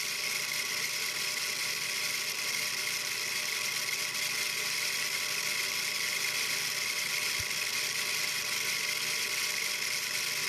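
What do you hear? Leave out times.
3D-printed plastic bevel gears meshed on a metal lathe, running steadily at high speed: 1400 RPM on the big gear, 4200 RPM on the small pinion. A steady whir with a constant high whine, holding the same pitch throughout.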